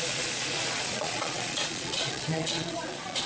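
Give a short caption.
Food frying at a street stall: a steady sizzle, broken by sharp, irregular clinks of a utensil against the pan.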